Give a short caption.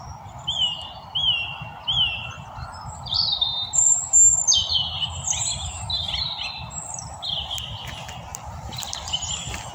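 Several songbirds singing in a run of varied high chirps and warbles.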